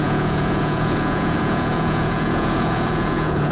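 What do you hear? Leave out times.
CFMoto 650MT's parallel-twin engine running at a steady cruise, picked up by a camera mounted on the bike, with a dense rush of noise under the engine note.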